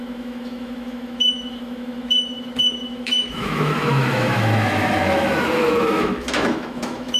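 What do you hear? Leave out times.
CNC toolroom mill working on an aluminium blank. First come a string of short high beeps as the spindle-mounted touch probe touches off the part.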